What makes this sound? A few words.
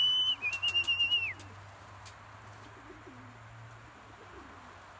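whistle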